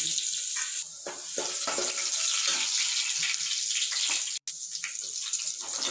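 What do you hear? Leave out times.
Chopped garlic frying in hot oil for a tempering.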